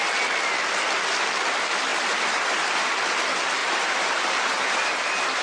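Large concert audience applauding steadily.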